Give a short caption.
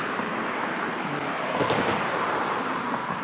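Passenger cars driving past one after another on the street.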